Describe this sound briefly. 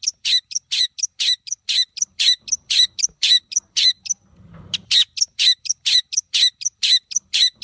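Recorded songbird calls for masteran training. Rapid, harsh trilled phrases come first.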